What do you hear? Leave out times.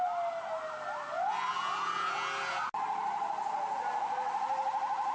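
Several emergency vehicle sirens wailing, their pitch sliding slowly up and down and overlapping.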